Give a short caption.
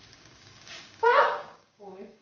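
A slotted spatula stirring and scraping pork in a nonstick wok of bubbling broth, with a light sizzle.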